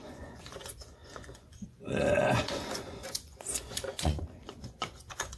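Scattered light clicks and plastic rattles of an ignition coil and its connector being worked loose by a gloved hand on a 2007 Range Rover's 4.2-litre supercharged engine, which is not running. A louder rustle comes about two seconds in.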